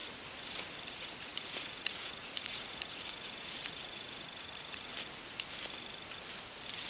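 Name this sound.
knitting needles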